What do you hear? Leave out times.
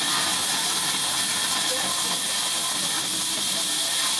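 Large band sawmill running, giving a steady, even hiss that stays at one level throughout.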